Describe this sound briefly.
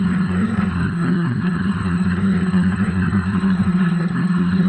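DJI F450 quadcopter's four electric motors and propellers humming steadily in flight, heard close up from the camera on board.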